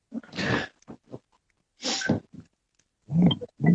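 A girl breathing in and out audibly: two long breathy exhales, then short voiced sighs near the end.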